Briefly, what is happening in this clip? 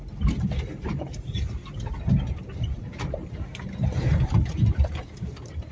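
Suzuki Sidekick crawling down a rough, rocky dirt track, heard from inside the cabin: a low engine rumble under irregular thumps and rattles as the body jolts over the rocks.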